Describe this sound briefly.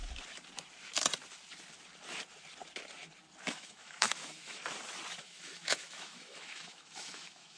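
Tall grass rustling and swishing as a person moves and works through it, handling and pulling plant stems, with many sharp snaps and clicks.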